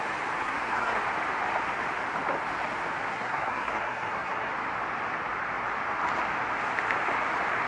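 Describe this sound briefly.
Steady road traffic noise: a continuous hiss of cars driving along a roadway, with no single vehicle standing out.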